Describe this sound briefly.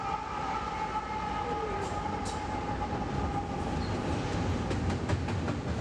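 BNSF diesel freight locomotives sounding a long, steady air-horn chord while a double-stack intermodal train approaches and passes, with engine and wheel rumble throughout.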